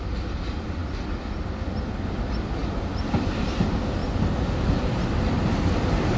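ET42 electric locomotives hauling a freight train on approach, a steady low rumble of motors and wheels on rail growing louder as the train nears.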